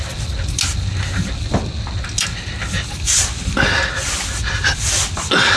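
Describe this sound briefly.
Ratchet and torque wrench working a rear brake caliper bracket bolt on a 2008 Ford F250: several separate metallic clicks and clacks.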